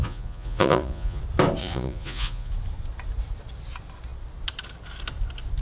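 A bolt-action rifle being lifted and set onto a tripod's ball-head clamp (Sunwayfoto IB-40): a few sharp knocks and scrapes of the gun and gear in the first two seconds or so, then a quick run of small clicks about four to five seconds in as the rifle's rail is seated in the Arca clamp.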